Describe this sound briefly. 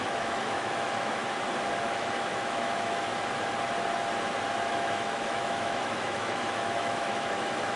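Stanko 6T12 milling machine running with its face mill taking a 1 mm cut across cast-iron machine ways: a steady noise of the spindle drive and the cutter in the iron.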